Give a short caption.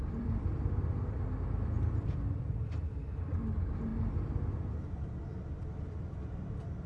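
A King Long coach bus approaching and passing close.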